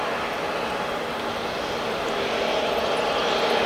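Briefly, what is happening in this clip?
Airbus A320 jet engines running.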